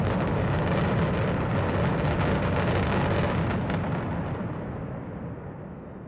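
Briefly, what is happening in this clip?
Building implosion heard across a river.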